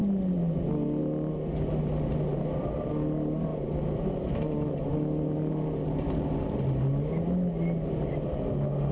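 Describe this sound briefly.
Peugeot 106 S16's 1.6-litre sixteen-valve four-cylinder engine, driven hard on a circuit and heard inside the cabin.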